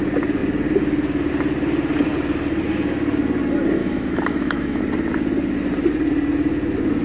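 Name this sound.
boat engine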